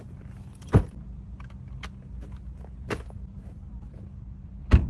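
Heavy thumps and knocks from a packed kayak bag being lifted out of a hatchback's boot: a loud thump about a second in, a lighter knock near the three-second mark, then a loud slam near the end as the boot lid is pulled shut. A low steady hum runs underneath.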